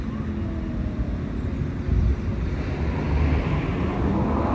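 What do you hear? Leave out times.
Road traffic going past: a steady low rumble, with engine notes that slide down in pitch as vehicles pass. The noise swells and fades several times as cars go by.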